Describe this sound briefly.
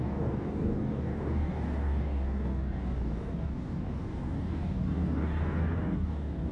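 Steady road traffic from cars and motorbikes passing on a busy multi-lane city street.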